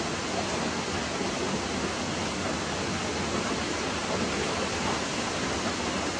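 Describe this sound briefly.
Steady, even rushing hiss with no pitch, rhythm or breaks.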